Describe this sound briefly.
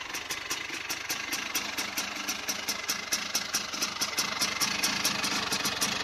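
Vespa 90 two-stroke single with a Polini 133 cylinder kit and Polini Banana expansion exhaust, running on its first start after the build.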